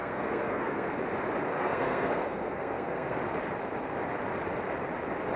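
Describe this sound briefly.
Rushing wind buffeting a bike-mounted camera's microphone during a fast road-bike descent, a steady roar of noise that swells slightly a couple of times.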